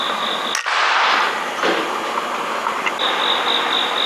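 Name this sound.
air rifle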